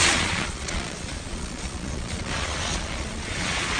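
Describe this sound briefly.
A hand rubbing a long-haired cat's belly fur: soft swishing strokes.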